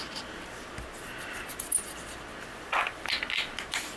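Light scratching and rustling of paper and foam being handled as glue is applied, then a quick run of sharp clicks and taps near the end.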